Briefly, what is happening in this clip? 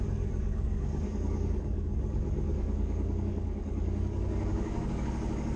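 Turbocharged 1988 Chevrolet Caprice engine running at low speed, heard from inside the cabin as a deep, steady rumble with a fast pulsing beat.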